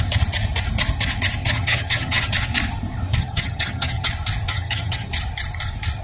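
A paintbrush dabbing and scrubbing paint onto a canvas in quick, even strokes, several a second, stopping near the end.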